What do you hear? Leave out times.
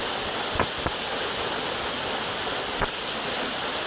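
A small, partly frozen mountain waterfall running over icy rocks, a steady rush of falling water. Sharp single clicks come now and then, about nine in all, mostly in the first two-thirds.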